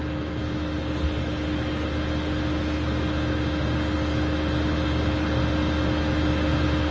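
Steady room background noise: a low hum with a constant faint tone over an even hiss, and one faint knock about half a second in.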